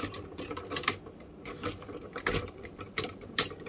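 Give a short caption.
Hard plastic toy train pieces being handled, turned and snapped together into a combined robot: a steady run of irregular clicks and clacks.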